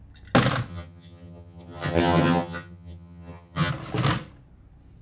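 Die-cast metal toy cars clattering and scraping against a clear plastic bowl, in three short bursts about half a second in, around two seconds and around four seconds.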